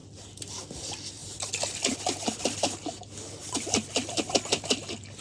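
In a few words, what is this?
paper label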